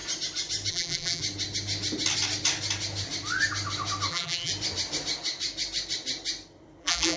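Caged spiderhunter (pijantung pisang) calling: a long, unbroken run of rapid, harsh notes, about eight a second, that stops briefly near the end.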